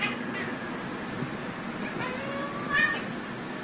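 Domestic cat making two short, faint calls, one just after the start and a slightly louder one about three seconds in, while it watches what its owner takes for a fly.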